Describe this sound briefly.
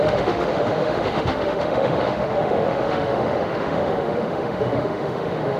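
JR Saikyo Line electric commuter train running on the rails and slowing into a station: a steady rumble of wheels on track, a few faint rail clicks, easing quieter as it brakes.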